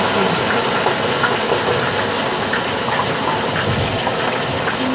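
Steady sizzle of food frying in a wok, with a few light clicks of a utensil against the pan.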